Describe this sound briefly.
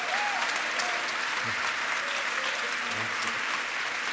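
A large theatre audience applauding warmly and steadily for a long stretch, greeting a speaker as he takes the stage.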